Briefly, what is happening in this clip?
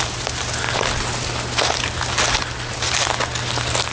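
Movement through dry leaf litter.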